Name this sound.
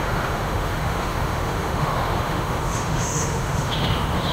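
bird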